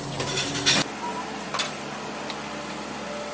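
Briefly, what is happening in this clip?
Knife and fork clicking and scraping against a ceramic plate, many quick clinks over a steady hum.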